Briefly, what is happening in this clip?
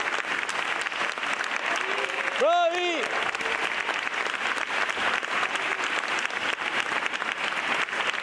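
Audience applauding steadily.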